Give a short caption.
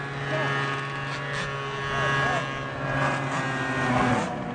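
Small gasoline two-stroke engine of a 1/5-scale RC dragster idling.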